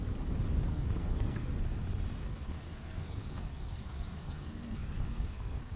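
Wind buffeting the microphone outdoors, a gusty low rumble that swells and eases, over a steady high-pitched hiss.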